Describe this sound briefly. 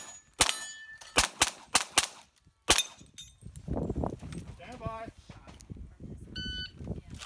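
Rapid strings of pistol shots, with hit steel targets ringing after many of them.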